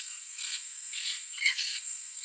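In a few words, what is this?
parrot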